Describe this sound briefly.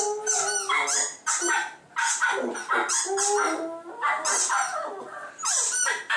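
Dog barks and yips in quick runs of short calls, with a short lull.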